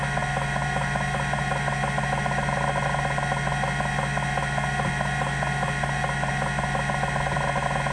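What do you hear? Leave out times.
TEAC SD-510 10 MB MFM hard drive seeking continuously. Its band-driven stepper actuator moves the heads back and forth across the cylinders in rapid steady steps, with steady tones over the running 3600 RPM spindle.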